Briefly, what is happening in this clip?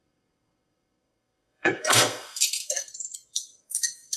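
Small plastic parts clicking and clattering as CA glue bottles, caps and applicator tips are handled.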